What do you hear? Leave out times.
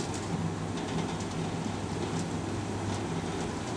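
Industrial apple washing and polishing machine running: steady mechanical noise from its geared drive motors and rollers with a low hum, water spraying from the nozzles, and apples knocking as they tumble out onto the conveyor belt.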